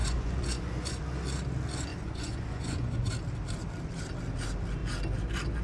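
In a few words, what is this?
metal file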